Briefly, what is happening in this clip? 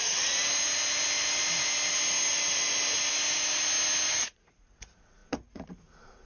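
Cordless drill/driver blipped a few times in quick succession.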